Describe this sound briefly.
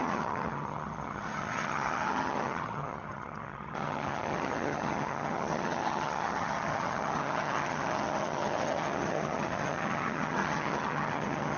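Lorries and cars passing one after another on a main road, each swelling and fading as it goes by, with wind buffeting the microphone.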